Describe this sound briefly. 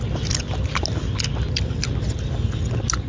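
Two people chewing and tearing apart boiled pork cheek by hand: scattered short, sharp clicks over a steady low rumble.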